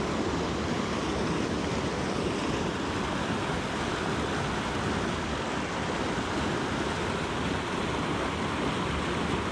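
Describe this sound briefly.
Steady rush of creek water pouring over a small rocky cascade.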